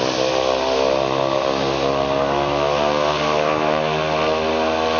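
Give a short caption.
de Havilland Canada DHC-6 Twin Otter's twin turboprop engines and propellers running as the aircraft taxis.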